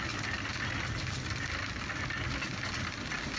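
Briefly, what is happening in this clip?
Plastic shopping cart rolling over a hard store floor: a steady rattling rumble from the wheels and basket.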